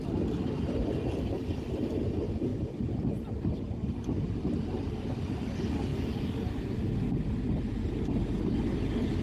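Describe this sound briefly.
NMBS double-deck passenger coaches rolling past along the platform: a steady wheel-on-rail rumble with irregular clicks and knocks from the wheels over the rail joints, growing slightly louder.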